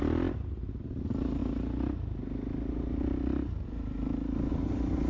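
Dirt bike engine accelerating from on board the bike: four pulls of revving, each broken off by a short dip, as at gear changes.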